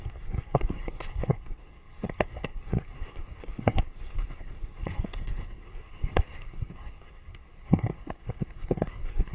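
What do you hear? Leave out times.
Mountain bike clattering over a rough dirt and rocky trail, with frequent irregular knocks and rattles as the wheels hit rocks and bumps, over a steady low wind rumble on the microphone.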